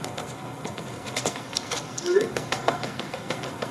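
Scattered light clicks and handling noises from small objects on a table, with a short low voice-like sound about two seconds in.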